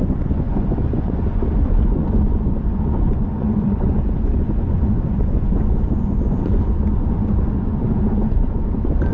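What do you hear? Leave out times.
Steady road noise from inside a moving car: tyres rolling on a concrete road and the engine at cruising speed, a constant low rumble with a faint steady hum.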